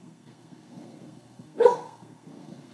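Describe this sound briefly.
A dog barking and growling in its sleep.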